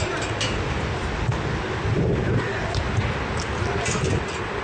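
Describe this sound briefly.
Football being struck at goal and met by goalkeepers' hands during goalkeeper drills.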